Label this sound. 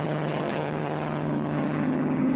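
aircraft engine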